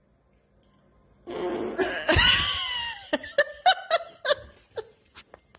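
After a second and a half of near silence, a dog farts, deepest and loudest about two seconds in. A person then laughs in short bursts.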